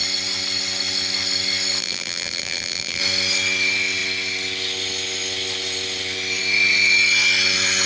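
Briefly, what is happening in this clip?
Portable bucket milking machine running: its vacuum pump gives a steady mechanical hum with a hiss over it as milk is drawn through the clear hoses into the can.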